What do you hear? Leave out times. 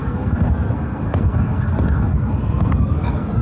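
Fireworks shells bursting overhead in rapid succession: a continuous low rumble of booms with many sharp cracks.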